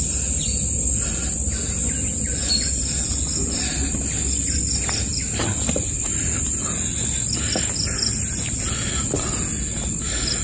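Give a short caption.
A steady high-pitched chorus of insects over a low rumble, with a few soft taps of footsteps on a concrete path.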